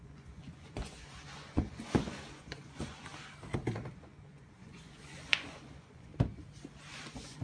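Corrugated cardboard display box being handled with gloved hands: scattered knocks, taps and rustles as its panels and folding dividers are tipped over and set back upright, the sharpest knocks about five seconds in and again a second later.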